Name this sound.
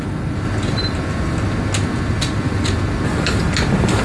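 key presses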